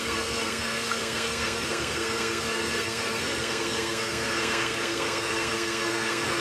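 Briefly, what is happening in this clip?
NutriBullet personal blender switching on and running steadily at one even pitch, blending a chile sauce of chile de árbol salsa and dried chile piquín.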